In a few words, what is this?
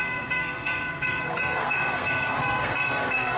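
train horn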